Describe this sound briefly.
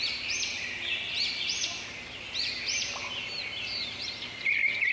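Birdsong.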